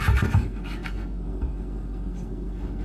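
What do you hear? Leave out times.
Chef's knife slicing raw pork on a bamboo cutting board. It makes two spells of quick rasping back-and-forth strokes.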